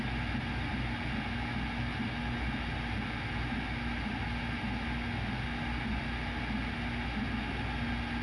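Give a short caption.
CNC router spindle running steadily at speed while drilling holes in a copper-clad circuit board.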